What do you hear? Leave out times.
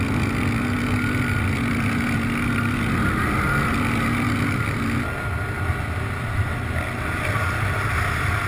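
ATV engine running under throttle as the quad ploughs through shallow floodwater and mud, with water splashing around the wheels.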